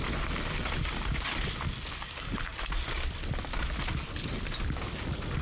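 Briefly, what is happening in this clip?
Commencal mountain bike descending a trail at speed, tyres rumbling over dirt and rock with frequent knocks and rattles from the bike, and wind buffeting the helmet or chest-mounted camera's microphone.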